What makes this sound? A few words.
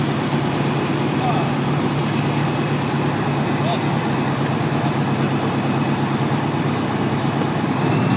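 tractor engine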